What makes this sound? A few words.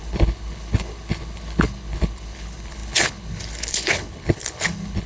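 slime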